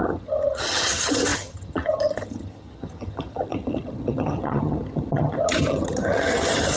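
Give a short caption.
A person eating noodles with chopsticks.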